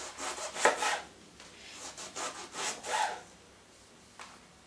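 Kitchen knife sawing through an eggplant onto a wooden cutting board in several scraping strokes, with a sharp knock about a second in.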